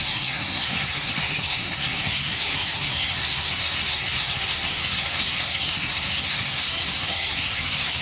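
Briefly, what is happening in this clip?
Band sawmill running steadily, its blade sawing lengthwise through a dry, rotten log, with a constant motor hum under a bright hiss of the cut.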